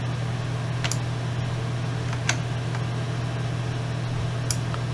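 Three sharp computer mouse clicks, a second or two apart, over a steady low hum.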